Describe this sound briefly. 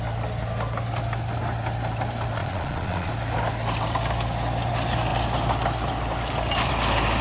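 Heavy diesel engine of earthmoving machinery running steadily.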